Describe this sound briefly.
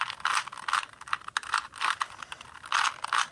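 Plastic 3x3 Rubik's cube being turned quickly by hand.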